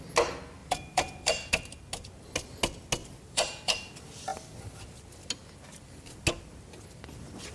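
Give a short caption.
Scattered sharp metallic clicks and clinks as a camshaft locking tool is loosened and adjusted by hand on the engine's camshafts.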